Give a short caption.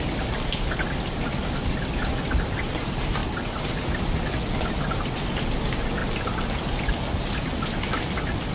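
Steady rain falling on rainforest foliage: an even, unbroken hiss with many separate drop hits scattered through it.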